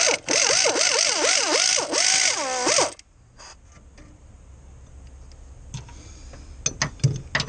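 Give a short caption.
Husky reactionless impact air ratchet on a long extension hammering at a bolt, first in quick separate bursts.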